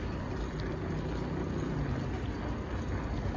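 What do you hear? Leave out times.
Riding noise: a low rumble of wind and road on the microphone.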